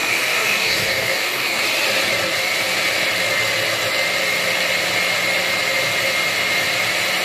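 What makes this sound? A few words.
blender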